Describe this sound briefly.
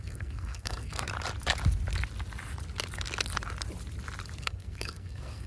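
Raccoon dogs crunching and chewing hard food pellets, with many small crisp crunches scattered throughout over a steady low rumble.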